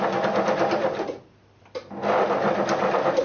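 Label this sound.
sewing machine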